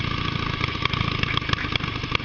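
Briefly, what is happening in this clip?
Engine of an early vintage racing motorcycle running under way, heard from on the bike.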